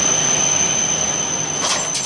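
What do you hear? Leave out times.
Interior running noise of an E5 series Shinkansen on its final approach to the Tokyo terminal.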